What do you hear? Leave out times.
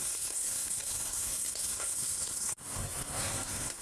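Sliced garlic and onion sizzling in a wok, with a spatula scraping and tapping against the pan as they are stirred.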